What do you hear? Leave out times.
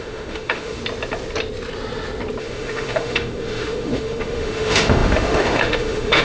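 Ford C6 automatic transmission's output shaft being turned by hand on the bench as a final check after band adjustment.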